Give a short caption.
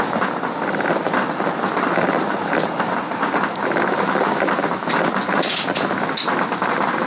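Osaka Municipal Subway Tanimachi Line train running between stations: a steady noise of wheels on rails and running gear.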